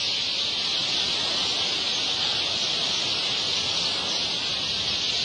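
A steady, high-pitched hiss that holds an even level, with no pulse or rhythm.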